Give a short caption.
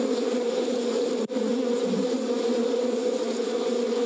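Recorded swarm of angry bees buzzing loudly and steadily, played back as an elephant deterrent that the detection of an elephant has set off.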